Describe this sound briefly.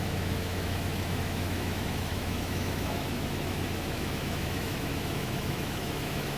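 A machine running steadily: a low, even hum with a constant hiss over it.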